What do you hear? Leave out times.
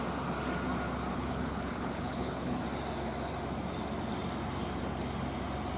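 Highway traffic.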